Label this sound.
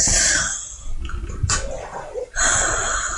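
breathing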